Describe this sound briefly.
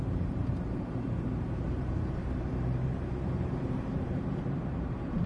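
Car engine and road noise heard from inside the cabin while driving.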